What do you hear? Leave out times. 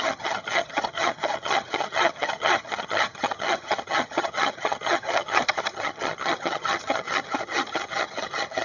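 Hand saw cutting through wood. A few rasping strokes come first.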